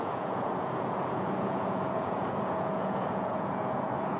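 Douglas DC-3's twin Pratt & Whitney R-1830 radial engines running with a steady, distant drone, with a faint held tone joining in the middle.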